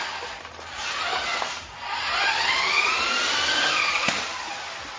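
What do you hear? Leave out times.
Vintage Radio Shack Off-Roader 4x4 RC truck's electric motor and gears whining, rising and falling in pitch as it speeds up and slows down in repeated short runs with brief pauses between.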